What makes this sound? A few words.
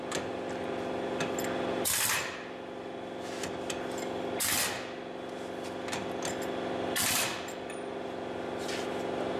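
impact wrench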